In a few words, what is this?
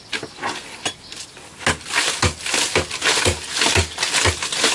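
pick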